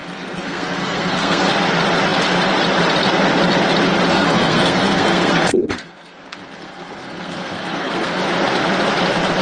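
A single handgun shot about five and a half seconds in, fired in an indoor shooting range. Between shots there is a steady rushing background with a low hum, which drops away right after the shot and slowly swells back.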